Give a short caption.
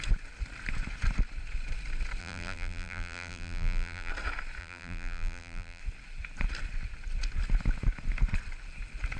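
Mountain bike descending a loose rocky gravel trail: tyres crunching over stones and the bike clattering with frequent sharp knocks, over a steady rumble of wind on the camera microphone.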